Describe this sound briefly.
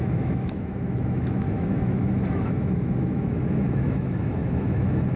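Steady hum of an airliner's engines at idle, heard inside the cabin while the plane is on the ground.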